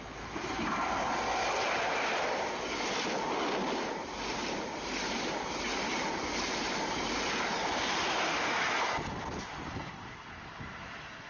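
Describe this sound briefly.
Diesel multiple unit passing close at speed, wheels clattering over the rail joints in a quick repeating beat.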